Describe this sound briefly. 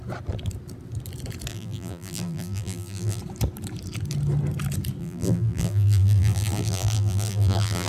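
Plastic shrink wrap on a Blu-ray case being picked at and peeled off by hand, crinkling and tearing.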